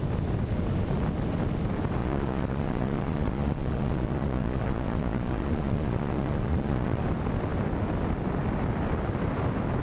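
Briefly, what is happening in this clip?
Rainbow Aircraft Cheetah light aircraft in flight: steady wind rush on the microphone mixed with the drone of its propeller engine.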